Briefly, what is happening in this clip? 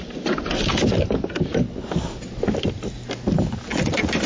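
Scattered knocks, bumps and clatters against the hull of a plastic fishing kayak as a just-landed bass and the gear are handled.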